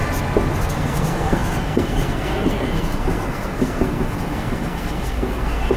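Marker pen writing on a whiteboard: soft scratchy strokes with small ticks as the tip lifts and lands, over a steady low hum.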